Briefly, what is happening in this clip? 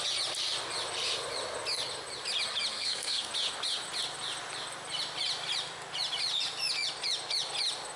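Many small birds chirping rapidly and without let-up, a dense chorus of quick high calls broken by a few short pauses.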